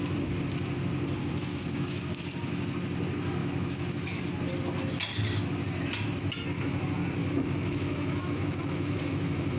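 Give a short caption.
Shredded cabbage, carrot and meat sizzling in a wok on a gas burner, with a metal ladle scraping and clanking as the food is stirred and tossed, over a steady low hum.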